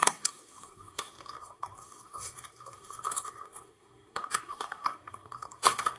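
A small rubber RC crawler tire being worked by hand as a thin 3D-printed PETG sidewall insert and foam are fitted inside it. Rubbing and rustling run through it, with several sharp clicks and knocks, the loudest just after the start and about six seconds in.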